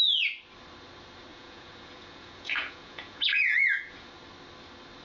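African grey parrot whistling: a warbling whistle near the start, then a short chirp about two and a half seconds in and another wavering whistle about three and a half seconds in.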